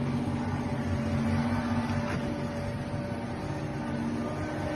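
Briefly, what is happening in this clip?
Ural truck's diesel engine labouring under load as the truck wades through deep water and mud.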